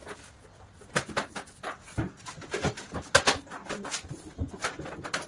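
Scattered, irregular light knocks and clicks of hand work on a TV wall panel being fitted. A sharp knock comes at the start and another about three seconds in.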